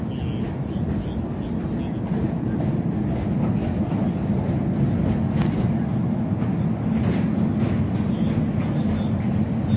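Wheels of a 12-inch-gauge miniature railway passenger train rumbling along the track as it runs into a metal-clad carriage shed, getting louder about three and a half seconds in, with a single sharp click about five and a half seconds in.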